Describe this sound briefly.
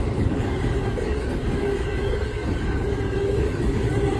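Loaded double-stack intermodal well cars rolling past: a steady rumble of steel wheels on the rails.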